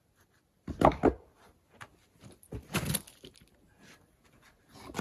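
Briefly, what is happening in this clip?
Flat stones being lifted and set on a stone stack under a porch beam.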